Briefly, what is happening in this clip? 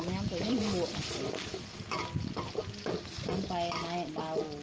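Food sizzling in hot oil in a wok while a metal spatula stirs it, scraping and clicking against the pan.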